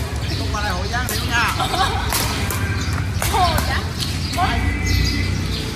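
Badminton rackets hitting a shuttlecock in a rally: a series of sharp, short strikes about a second apart, the loudest near the middle.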